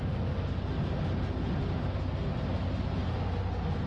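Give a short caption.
Tractor engine running steadily under load, driving a Sipma Z224 small square baler by its PTO shaft as it picks up and bales a windrow of dry hay. The steady drone is heard from inside the tractor cab.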